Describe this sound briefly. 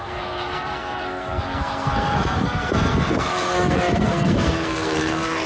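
Sportster 60 RC model plane's engine and propeller running in flight, the pitch rising and falling with throttle and distance.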